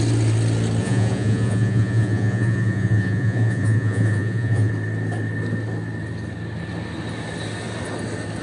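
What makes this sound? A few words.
vehicle engine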